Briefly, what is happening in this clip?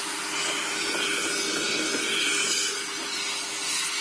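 Vacuum cleaner running steadily, its hose nozzle sucking air with a hiss while it is worked around the rubber door seal of a tumble dryer to pull out lint and dust.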